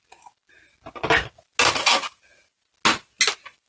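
A handful of short knocks and clatters from die-cutting plates and the die being handled and set down on a desk, in small groups about a second apart.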